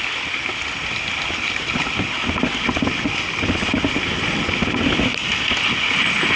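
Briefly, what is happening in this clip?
Mountain bike on a rough dirt trail, heard through a camera mounted on the bike.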